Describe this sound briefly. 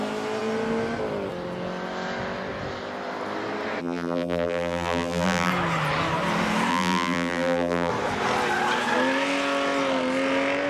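Rally cars driven hard: engines revving, their pitch climbing and dropping again and again through gear changes.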